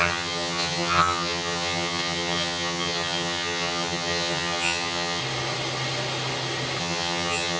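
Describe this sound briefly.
Chicken stock simmering in a wok over a steady low kitchen hum, with a few light taps and scrapes of a spatula against the wok.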